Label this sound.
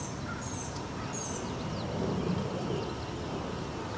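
duck splashing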